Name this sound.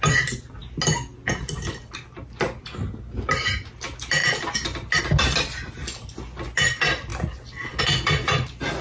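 cutlery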